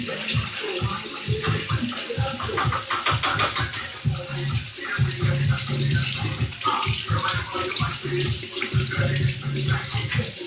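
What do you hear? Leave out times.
Kitchen tap running steadily into a sink while something is washed up with a sponge.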